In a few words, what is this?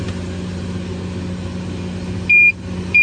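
leak detector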